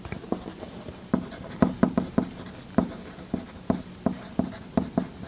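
Yellow wooden pencil writing on a sheet of paper on a wooden table: quiet, short scratches and taps of the lead as each letter is formed, several a second.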